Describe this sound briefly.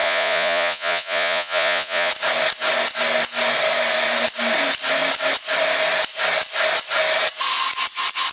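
A few light metal clicks as a small clip and plate are set down on a steel bench.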